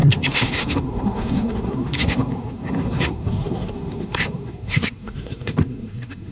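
X-Acto hobby knife blade scratching and ticking as it cuts through sticker paper onto a plastic cutting board: an irregular run of short scrapes and clicks.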